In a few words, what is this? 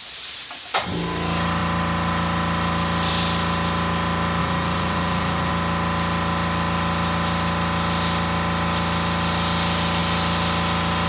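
airbrush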